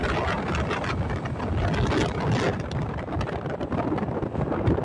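Wind buffeting the microphone on a moving Hero motorcycle, over the steady running of its engine and tyre noise on the road.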